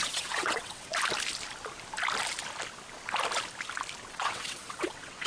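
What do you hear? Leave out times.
Shallow stream trickling over rocks.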